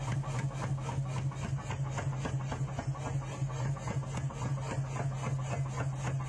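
Power hammer pounding a red-hot steel bar on its die in rapid, even blows, several a second, over the steady hum of the machine's motor.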